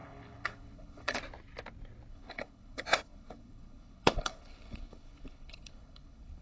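Plastic clicks and clacks of a portable CTR-67 voice-actuated cassette tape recorder being handled as a cassette is loaded and the cassette door is pressed shut. The sharpest snaps come about three and four seconds in, with smaller scattered clicks around them.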